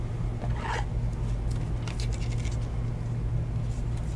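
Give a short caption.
A trading card in a soft plastic penny sleeve being handled and slid into a rigid plastic top loader: faint, scattered scratchy rubs and light ticks of plastic over a low steady hum.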